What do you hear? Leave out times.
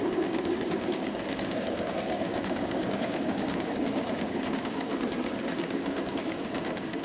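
A long train of LGB garden-scale model coaches running close past, its wheels making a fast, even clicking rattle on the track that slowly gets quieter as the train moves away.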